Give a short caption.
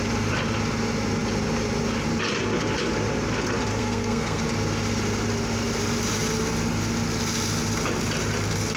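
A JCB wheeled excavator's diesel engine runs steadily under working load. Over it come intermittent clanks and scrapes as the steel bucket digs into wet earth and stones.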